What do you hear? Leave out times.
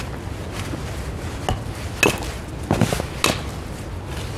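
A Hultafors hatchet striking the top of an upright wooden stake: four sharp, separate blows.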